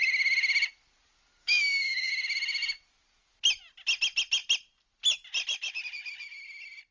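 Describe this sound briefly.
Black kites calling.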